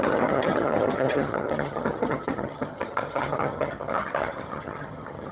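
Skateboard rolling over concrete paving slabs: a wheel rumble with rapid clacks as the wheels cross the slab joints, fading away over the last couple of seconds.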